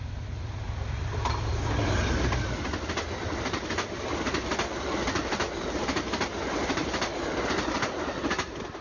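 Amtrak passenger train passing at speed. The diesel locomotive's low engine rumble is loudest about two seconds in, then the Amfleet coaches' wheels clickety-clack over the rail joints in a quick, uneven rhythm with a rushing roar. It fades near the end as the last car goes by.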